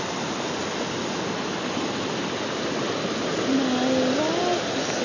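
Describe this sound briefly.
Muddy floodwater rushing fast over a road and its rocks and debris: a steady, loud rush of water.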